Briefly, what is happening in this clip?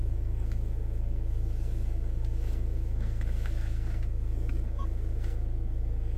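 Car engine idling while the car stands still, heard from inside the cabin as a steady low rumble with an even hum, and a few faint ticks.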